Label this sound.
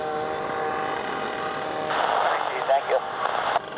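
motor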